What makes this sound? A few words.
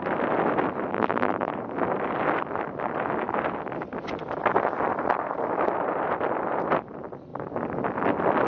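wind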